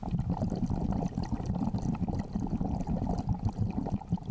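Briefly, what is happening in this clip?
A scuba diver's breathing through the regulator, heard underwater.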